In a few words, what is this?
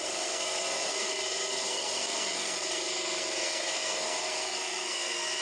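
wood lathe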